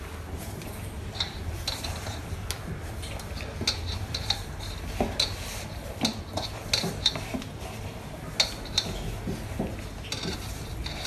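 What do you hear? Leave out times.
Hands kneading fairly stiff dough in a stainless steel bowl: faint, irregular taps, clicks and scrapes of the bowl and the dough being pressed and turned.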